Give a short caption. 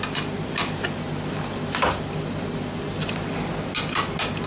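Metal spanner clinking and clicking against the 14 mm gearbox drain plug as it is worked loose, a scattering of sharp irregular metallic clicks over a faint workshop hum.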